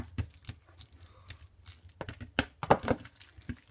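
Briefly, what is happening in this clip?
A metal fork mashing and stirring hard-boiled eggs with mayonnaise in a plastic tub, with quick repeated taps and scrapes against the container.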